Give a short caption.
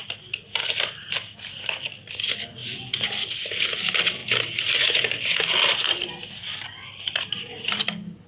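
Folded paper origami salt cellars rustling and crinkling as they are handled.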